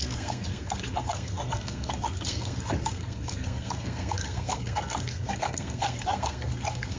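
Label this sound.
dog lapping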